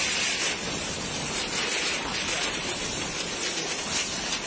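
Typhoon-force wind and driving rain, a loud, steady rush with the gusts buffeting the microphone.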